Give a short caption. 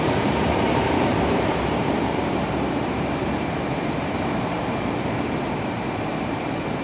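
MTR East Rail electric multiple-unit commuter train running along the platform.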